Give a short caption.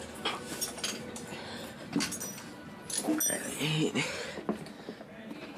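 Scattered light clicks and clinks from the phone camera being handled and swung about, with a few brief muffled voice sounds.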